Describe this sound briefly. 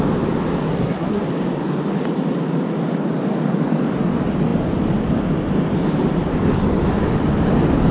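Surf washing and breaking against a rocky shore.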